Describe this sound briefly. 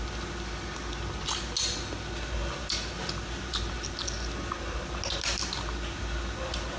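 Mud crab claw shells cracking and clicking as they are bitten open and handled. There are about a dozen sharp, irregular cracks and clicks.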